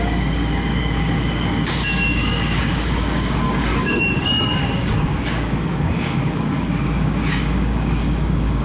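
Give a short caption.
Nagoya Municipal Subway 2000 series train heard from inside the car: a constant rumble from running gear and tunnel, with short, steady whining tones from its Hitachi GTO inverter drive that change pitch in steps.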